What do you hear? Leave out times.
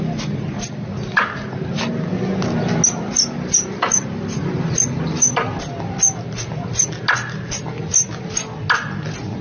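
Plantain squirrel (tupai kelapa) calling.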